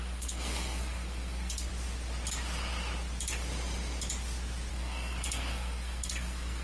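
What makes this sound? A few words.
computer mouse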